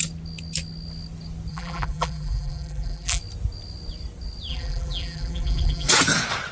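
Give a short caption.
Metallic clicks of a single-action revolver being handled and loaded.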